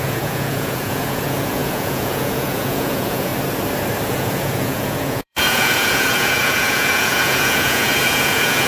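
Several carpet-drying air movers running, drying a flood-soaked carpet: a steady rush of air with a low hum. About five and a half seconds in it cuts to a louder stretch with a high, steady whine over the rush.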